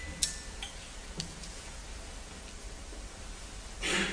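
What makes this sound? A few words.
room tone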